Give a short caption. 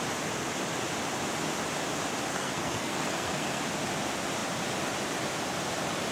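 Waterfall pouring over a weir-like ledge and crashing into a churning, rocky pool: a steady, even rush of white water.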